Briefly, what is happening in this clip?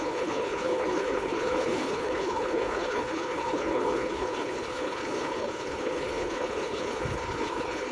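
Jewelry laser welding machine running with its cover open.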